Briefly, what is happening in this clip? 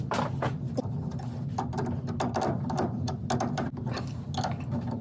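Irregular metallic clicks and taps of a wrench and brass battery-switch hardware being fitted and tightened on a car battery's post terminal, over a steady low hum.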